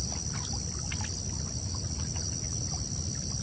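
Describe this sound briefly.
Moving water: a steady low rumble with many small splashes and drips scattered through it, and a steady high hiss above.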